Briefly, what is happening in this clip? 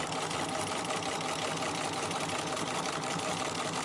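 Sewing machine running steadily at speed, stitching free-motion quilting through a padded mini quilt with the feed dogs down.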